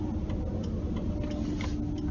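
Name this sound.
turn signal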